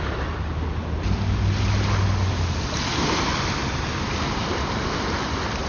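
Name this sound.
ocean waves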